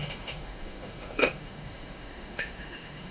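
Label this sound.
click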